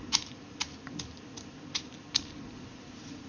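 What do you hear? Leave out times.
Granite pestle pounding roasted whole spices (coriander and cumin seeds, dried red chillies) in a granite mortar.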